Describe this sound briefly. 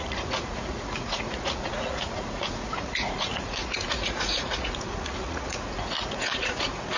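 Close-miked mukbang eating: a woman chewing extremely spicy noodles and crisp lotus root slices, with many short, sharp wet mouth clicks and crunches throughout.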